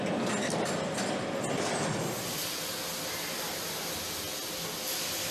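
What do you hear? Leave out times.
Factory machinery running.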